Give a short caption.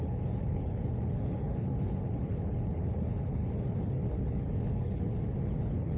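Steady engine and airflow drone inside the cabin of an Airbus A320 descending to land, heard from a window seat over the wing, with a faint steady whine above the low roar.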